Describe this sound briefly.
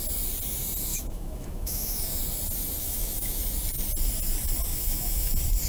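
Aerosol spray paint can hissing in repeated short bursts.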